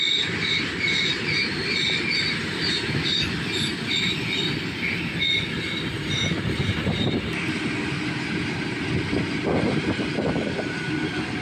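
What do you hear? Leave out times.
BOXNHL freight wagons rolling past: a steady rumble of wheels on rail.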